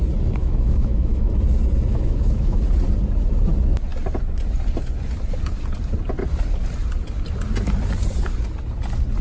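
Vehicle driving, heard from inside the cabin as a steady low rumble; the rumble eases a little about three and a half seconds in.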